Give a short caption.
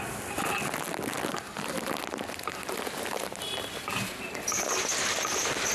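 Long serrated knife cutting through mango and striking a chopping block.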